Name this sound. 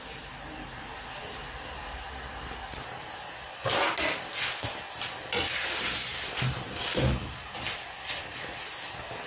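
frying pan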